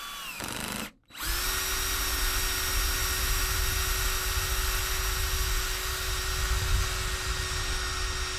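Cordless drill turning a hole saw as it cuts through the plastic wall of a battery box. It runs briefly, stops for a moment just under a second in, then starts again and runs steadily at one speed with a constant motor whine over the cutting noise.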